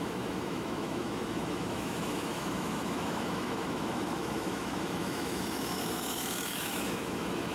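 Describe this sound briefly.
A car's engine humming steadily, heard from inside the cabin. It gives way to louder road and traffic noise from the moving car, with other vehicles passing by.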